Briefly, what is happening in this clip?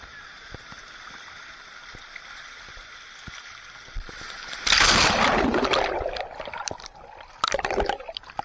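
Surf and shallow seawater washing around a camera held at the waterline.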